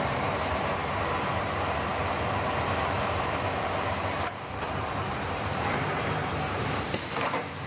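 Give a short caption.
Biesse Rover 23 CNC machining center running: a steady hiss over a low hum from its motors.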